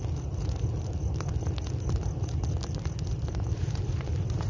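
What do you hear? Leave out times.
Large pile of rice straw burning, crackling with many sharp snaps over a steady low rumble.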